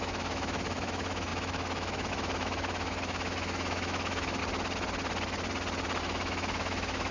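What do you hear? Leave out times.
Helicopter rotor and turbine noise heard aboard the aircraft: a loud, steady chopping din with a low hum underneath.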